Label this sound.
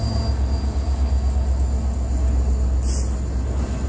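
freight train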